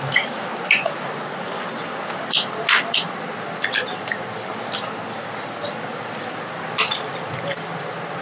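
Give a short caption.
Hand-eating sounds: irregular short wet clicks and smacks of chewing and of fingers mixing rice and curry on steel plates.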